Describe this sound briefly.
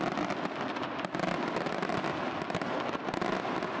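Daytime fireworks.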